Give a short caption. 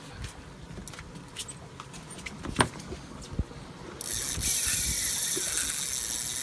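Spinning reel's drag paying out line under a hooked fish's run.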